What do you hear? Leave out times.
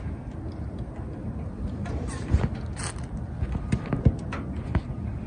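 Steady low wind rumble on the microphone.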